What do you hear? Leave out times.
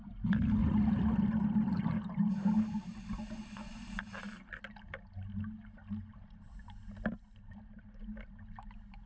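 Scuba diver breathing underwater through a regulator.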